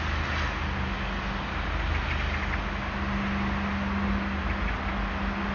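Steady road-traffic rumble, with a low steady hum coming in about half a second in.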